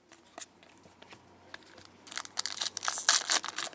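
Trading cards clicking as they are handled, then a foil trading-card pack wrapper crinkling and tearing open in quick crackles, loudest near the end.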